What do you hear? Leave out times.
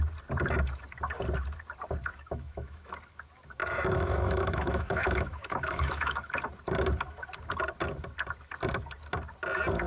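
Water slapping and gurgling against the hull of a small sailing dinghy moving slowly, in irregular choppy splashes and knocks.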